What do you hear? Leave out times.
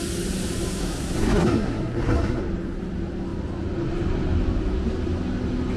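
Berlin U-Bahn train at the platform: a burst of hiss.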